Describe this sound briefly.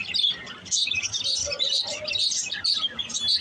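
Several budgerigars chirping and chattering without pause, a dense overlapping stream of quick high notes.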